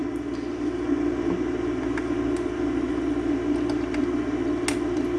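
Steady low electrical hum from running bench equipment, with a few faint, scattered clicks of handling at the workbench.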